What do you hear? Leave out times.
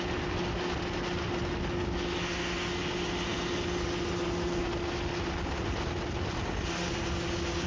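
Onboard sound of a Comer 50cc two-stroke kart engine running at speed, holding a nearly steady high note with slight dips in pitch.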